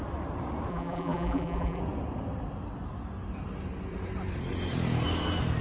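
A car driving along the road, a steady rush of tyre and engine noise that grows louder near the end.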